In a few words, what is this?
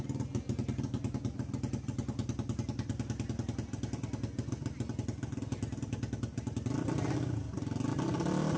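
motorcycle engine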